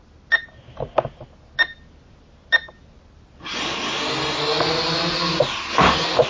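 A few short beeps and clicks, then, about three seconds in, a small toy quadcopter's four propeller motors start up into a steady high whir, with a couple of knocks near the end.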